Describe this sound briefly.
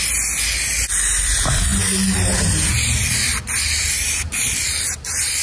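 Aerosol spray paint cans hissing in long steady bursts, broken by frequent short gaps.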